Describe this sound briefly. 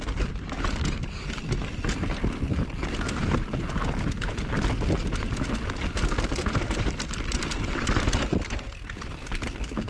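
Mountain bike descending a rough dirt forest trail at speed, heard from a camera mounted on the bike or rider: steady wind rush on the microphone with tyre roar and constant rattling of the bike over roots and bumps.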